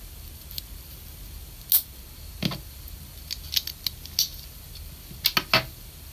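Small plastic parts of an SMP GaoKing model kit clicking and snapping into place as they are fitted together by hand. The clicks come singly: the sharpest one about two seconds in, smaller ticks after it, and a quick cluster of three near the end.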